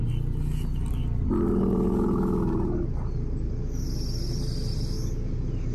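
A motor vehicle engine idling steadily. About one and a half seconds in, a loud pitched, wavering sound lasts about a second and a half. Faint high insect-like chirring comes in later.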